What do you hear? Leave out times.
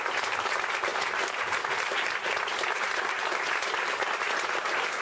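Audience applauding in a long, steady round of clapping.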